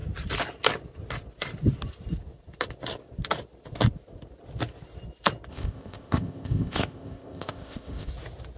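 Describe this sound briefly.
Irregular soft clicks, rustles and small tearing sounds of a knife and hands working on a freshly killed wild turkey during field dressing.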